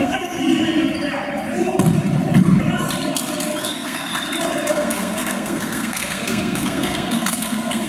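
Voices calling out during an indoor futsal game in a sports hall that echoes, with the thuds of the ball and players' shoes on the court. There is a louder burst about two and a half seconds in.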